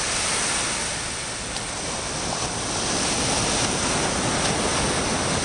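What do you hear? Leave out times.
Ocean surf breaking and washing up a sandy beach.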